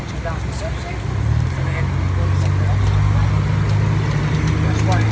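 A motor vehicle's engine running close by: a low, steady hum that grows louder about a second in and then holds. Faint voices and a few light clicks sit over it.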